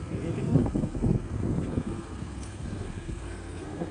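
Motor scooter running at low speed, a steady low rumble with wind on the microphone. Faint voices are heard briefly about a second in.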